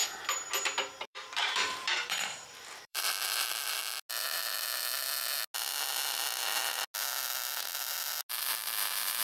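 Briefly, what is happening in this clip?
Clinks and clanks of steel suspension parts being unbolted and handled on a truck frame.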